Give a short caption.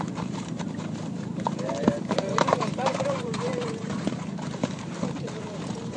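Horses' hooves striking hard dirt in an irregular run of thuds as several horses walk, trot and prance about, with faint voices in the background.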